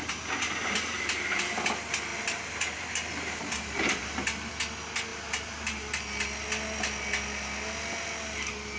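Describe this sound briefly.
Komatsu PC300-5 excavator's diesel engine running under hydraulic load, its pitch rising and falling as the boom and bucket work.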